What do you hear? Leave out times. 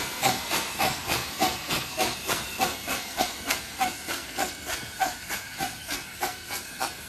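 Austerity 0-6-0 saddle-tank steam locomotive approaching and running slowly past, its steam hiss growing louder.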